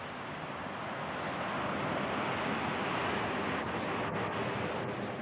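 Ocean surf rushing, swelling over a couple of seconds and then fading again.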